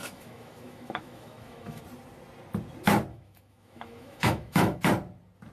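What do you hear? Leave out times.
Hammering with a wooden block on the CV joint of a Jeep Wrangler JK front driveshaft as it is taken apart: quick runs of three to five sharp knocks with pauses between, and a few single blows.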